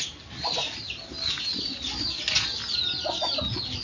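Birds chirping in rapid, repeated short notes, with a few lower clucking calls now and then and two sharp knocks, one near the start and one past the middle.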